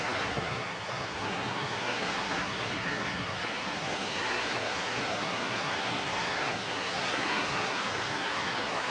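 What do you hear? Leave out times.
Ocean surf breaking and washing in over the shallows in a steady, unbroken rush.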